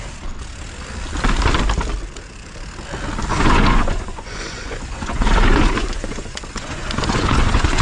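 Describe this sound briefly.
Mountain bike descending a snow-covered trail: tyres rolling over snow and the bike knocking and rattling over bumps. A low rumble runs underneath, and the noise swells loud several times.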